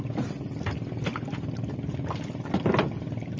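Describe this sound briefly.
Steady low hum of a small boat engine running, with occasional knocks and clatter from gear being handled against the boat's wooden hull.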